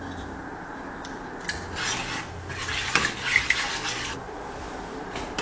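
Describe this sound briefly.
Eggs being beaten in a white frying pan.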